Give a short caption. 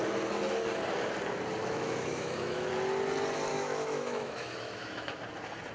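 Several dirt-track sport modified race cars racing, their engines rising and falling in pitch as they work through the turn.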